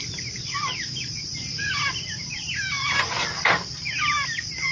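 Broiler chickens calling in many short, curved chirps over a steady high drone of crickets. A brief rustle ends in one sharp knock about three and a half seconds in.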